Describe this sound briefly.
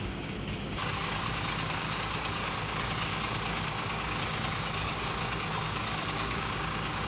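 Diesel engine of an Atlas Weycor AW1110e wheel loader running steadily.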